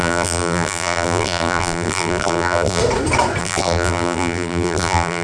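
Hands working in a steel bowl: a run of light, irregular clicks and clinks against the metal.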